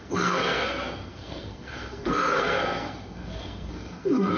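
A man breathing out hard three times, about two seconds apart, with each rep of an explosive barbell shoulder press.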